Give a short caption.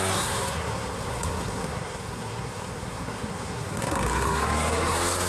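Lifan 168F single-cylinder 200cc four-stroke engine running at a steady speed, its governor disconnected and the speed set by hand through a wire to the governor arm.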